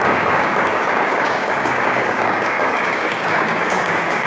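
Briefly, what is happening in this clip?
Audience applauding.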